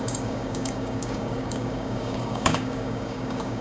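A handful of scattered light clicks from a computer keyboard and mouse, the loudest about two-thirds of the way through, over a faint steady hum.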